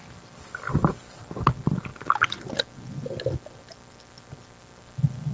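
Muffled underwater sounds picked up by a camera in the water: irregular knocks and clicks with low gurgling rumbles. The sharpest click comes a little past a second in, and the rumble comes back near the end.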